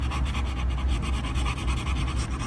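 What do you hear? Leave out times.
Coloured pencil rubbing on paper in quick, steady back-and-forth strokes as it shades a drawing.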